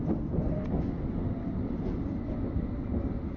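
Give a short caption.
Inside a London Underground S Stock carriage running through a tunnel: a loud, steady rumble of wheels on rail.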